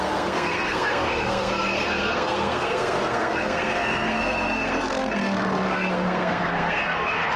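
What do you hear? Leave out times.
A field of Ford Crown Victoria V8 race cars running flat out on a dirt oval, a steady loud drone of engines rising and falling in pitch as cars accelerate and pass.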